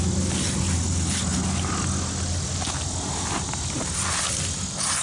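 Scattered soft rustles and brushing sounds of a hand moving among artificial flowers at a grave marker, the loudest a short scrape with a thump about four and a half seconds in, over a steady low hum.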